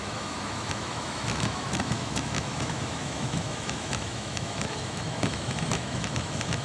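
Shopping trolley rolling and rattling as it is pushed along the store floor, heard from a phone riding inside the basket, with many irregular sharp clicks and knocks from about one and a half seconds in.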